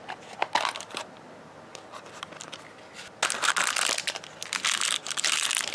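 A few sharp plastic clicks as the plastic shell of an LOL Surprise ball is worked open. Then, from about three seconds in, dense crinkling of the thin plastic wrapper inside it as it is handled.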